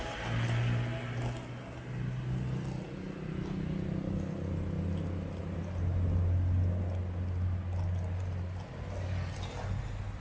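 Street traffic passing a moving bicycle, with a motor vehicle's engine giving a steady low drone that drops in pitch about three and a half seconds in.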